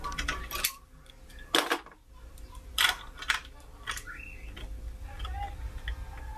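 Sharp clicks and knocks of a sewing machine's parts being handled and adjusted, about five spread over several seconds, over a low steady hum.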